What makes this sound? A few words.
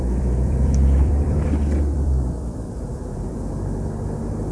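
car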